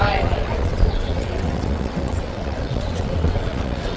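Busy pedestrian-street ambience: a passer-by's voice briefly at the start, footsteps on stone paving, and a steady low rumble underneath.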